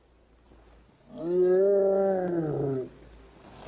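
A man's drawn-out moan, about two seconds long, rising and then falling in pitch, starting a little over a second in.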